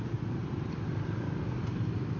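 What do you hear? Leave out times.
Steady low rumble of road traffic, engines running, with a few faint ticks and high chirps over it.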